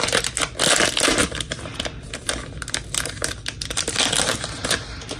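The foil wrapper of a pack of baseball trading cards being torn open and peeled back, crinkling irregularly, with louder crackles near the start, about half a second in and around four seconds in.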